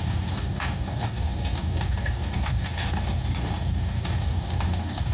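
Tofu frying in an oiled pan on the stove, a faint steady sizzle over a low hum, with a few light clicks of a spoon on plates as ground turkey is served; the sharpest click comes about a second in.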